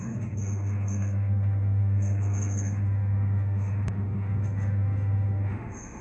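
A steady low hum that drops away about five and a half seconds in.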